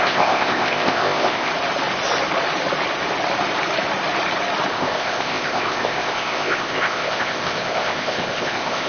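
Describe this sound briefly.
A small rocky stream running steadily over and between stones, a continuous trickling babble.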